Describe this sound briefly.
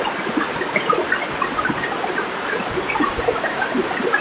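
Shallow mountain stream running over rocks in small cascades: a steady rush of water with many small, irregular splashes.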